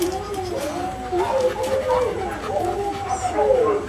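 Several dogs howling together, long wavering howls that rise and fall and overlap one another without a break.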